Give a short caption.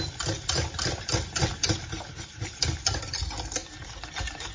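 A wire whisk beating thick hot chocolate in a stainless steel saucepan.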